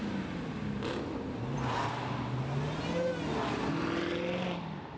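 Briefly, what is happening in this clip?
Several Dodge muscle cars and SUVs rolling past one after another, their loud exhausts revving up and down over a steady engine rumble.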